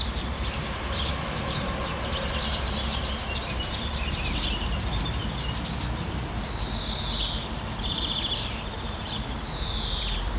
allotment, Treptow, Berlin - abandoned garden, plane crossing
Sonic exploration of areas affected by the planned federal motorway A100, Berlin.
(SD702, Audio Technica BP4025)
Berlin, Deutschland, European Union, 12 May 2013